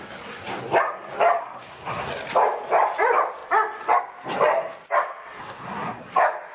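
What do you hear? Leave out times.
A group of dogs barking during rough play, many sharp barks in quick succession.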